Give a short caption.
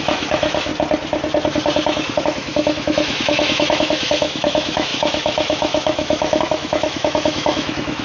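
Engine-driven circular saw bench running, its engine chugging steadily with rapid, even pulses.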